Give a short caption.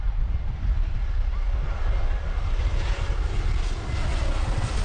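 Jet airliner passing low overhead.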